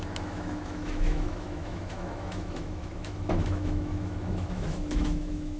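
Elevator car travelling downward: a steady low hum from the lift's drive with one constant tone, and a few short thumps about half a second in, midway, and near the end.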